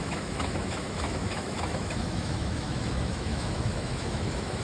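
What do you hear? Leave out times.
Water-powered sawmill machinery running.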